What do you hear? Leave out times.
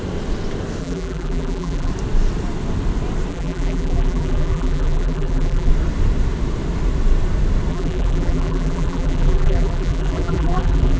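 Ride noise inside an R179 New York subway car in motion: a steady low rumble of wheels on the rails that grows gradually louder as the train gathers speed.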